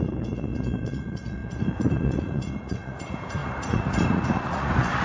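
Grade-crossing warning bell ringing in rapid, even strokes while an approaching freight train's rumble grows louder, swelling over the last two seconds and starting to drown out the bell.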